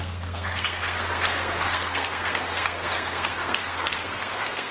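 Audience applauding, breaking out as the jazz band's final chord stops: applause for the end of the piece.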